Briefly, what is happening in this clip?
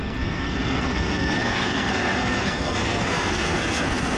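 Four-engine Airbus A340 jet airliner on low approach passing close overhead.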